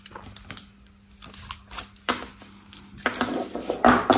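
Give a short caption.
Small hard parts clicking and clattering as the master-cylinder piston and return spring are pushed out of a Shimano BL-M8000 brake lever body and handled.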